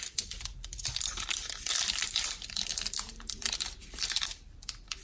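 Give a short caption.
Foil wrapper of a 1995 Fleer Metal football card pack being peeled and torn open by hand.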